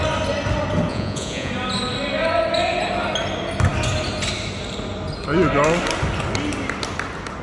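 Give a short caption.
Basketball game on a hardwood court: the ball bouncing and players moving, with indistinct shouts and voices from players and onlookers, echoing in a large gym.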